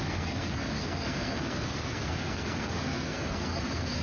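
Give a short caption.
Outdoor ambience beside a swollen, fast-flowing muddy ditch: a steady rush of water under a low rumble that swells and fades, with a few faint high chirps.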